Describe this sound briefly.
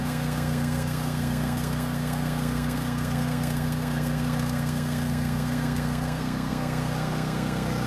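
Arc welding a steel caster swivel so it cannot turn: a steady crackling hiss of the arc over an engine running steadily.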